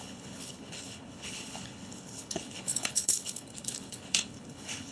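A hand working moistened rice flour in a bowl, a soft crumbly rubbing with scattered sharp clicks against the bowl, most of them clustered about three seconds in and one more a little past four seconds.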